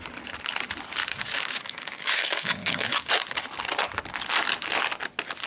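Foil wrapper of a 2011 Topps baseball card pack crinkling and tearing as it is ripped open by hand, in a dense run of irregular crackles.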